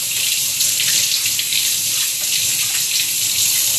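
Kitchen faucet running steadily into the sink, with hands being washed under the stream.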